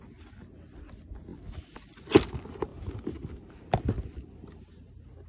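Gift boxes and their cardboard and plastic packaging being handled and shifted about: scattered rustles and taps, with two louder knocks about two and three and a half seconds in.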